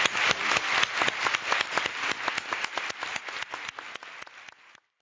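Audience applauding, the claps growing steadily fainter until they cut off near the end.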